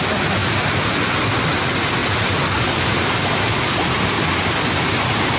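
Steady rush of stream water running over rocks into a pool: an even, unbroken hiss.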